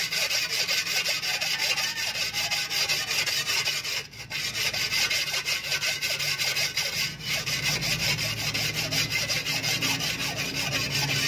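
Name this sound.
sharpening stone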